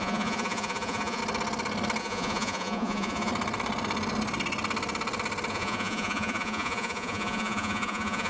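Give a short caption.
Scroll saw running steadily, its reciprocating blade cutting through a sheet of acrylic as the workpiece is fed by hand along a traced profile.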